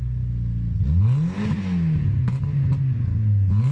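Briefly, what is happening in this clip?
Peugeot 306 1.6-litre four-cylinder petrol engine heard at the tailpipe, idling and revved in short blips several times, each rev rising and falling back to a steady idle.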